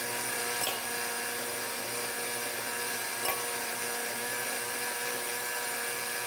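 Single-serve personal blender running steadily at one speed, blending a green smoothie. Two short sharp clicks come about one second and three and a half seconds in.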